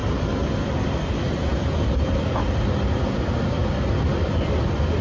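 Steady low rumbling noise with a faint steady hum over it.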